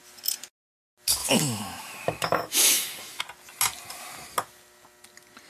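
Small metal parts of a Lewis Lead Remover and its aluminium cleaning rod being handled and set down on a wooden workbench: scattered light clicks and taps, a break in the sound about half a second in, then a louder knock and a few more sharp taps.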